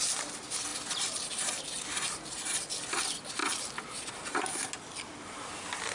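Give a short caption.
Scattered light clicks, taps and rustling from gloved hands handling parts on a Daelim Q3 scooter's engine case.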